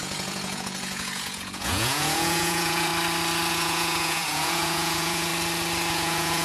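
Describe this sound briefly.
Stihl petrol hedge trimmer.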